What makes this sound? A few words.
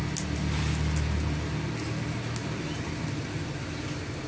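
parakeet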